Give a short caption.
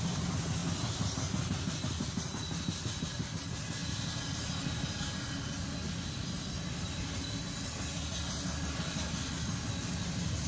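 Freight train of covered hopper cars rolling past at close range: a steady rumble of steel wheels on the rails, with a faint high whine over it.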